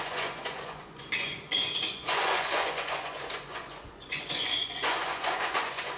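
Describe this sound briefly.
Ice cubes clinking and rattling into a glass mason jar, in several separate handfuls.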